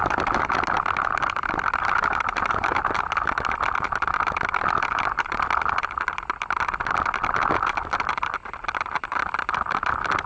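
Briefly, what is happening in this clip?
Mountain bike rolling downhill on a rough gravel and dirt track: tyres crunching over loose stones and the bike rattling, with a dense run of irregular clicks and knocks throughout.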